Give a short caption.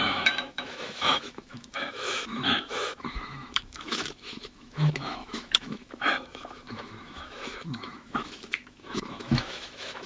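A man eating spicy stir-fried instant noodles close to the microphone: slurping and chewing.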